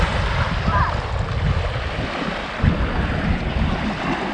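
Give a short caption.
Small lake waves washing steadily onto a sandy beach, with wind rumbling on the microphone.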